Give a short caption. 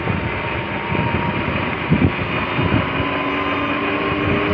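Sur-Ron X electric dirt bike riding on a wet road: the motor and drivetrain whine climbs and falls in pitch with speed, over a steady hiss of tyres on wet tarmac and wind on the microphone.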